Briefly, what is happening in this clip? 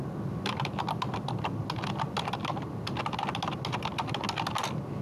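Typing on a computer keyboard: quick runs of keystrokes.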